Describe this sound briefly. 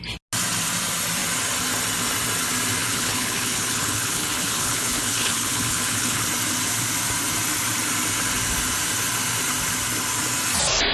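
Water from a kitchen tap running in a steady, hissing stream into a stainless-steel sink.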